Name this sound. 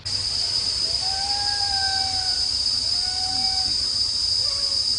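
insects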